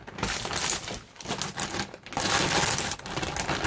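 A bag full of old broken jewellery crinkling and rustling as it is handled, in two bouts, the second and louder one beginning just past halfway.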